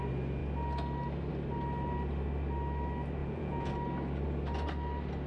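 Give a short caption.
Bobcat T650 compact track loader's diesel engine running steadily while grading.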